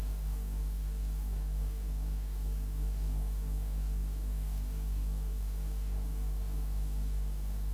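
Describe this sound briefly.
A steady low hum with no changes or sudden sounds.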